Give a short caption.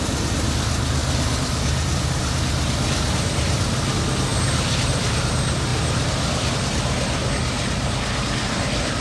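Diesel freight locomotives passing close by at low speed, their engines running hard under heavy load on a steep grade: a steady deep rumble.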